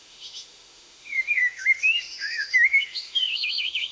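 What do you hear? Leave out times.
Woodland songbirds singing, many short chirps and trills from several birds.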